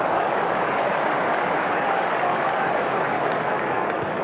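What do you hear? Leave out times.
Football stadium crowd noise.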